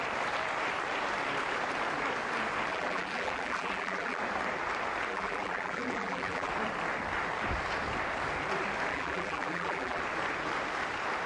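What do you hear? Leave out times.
Steady, sustained applause from a concert audience and orchestra, with many hands clapping at once.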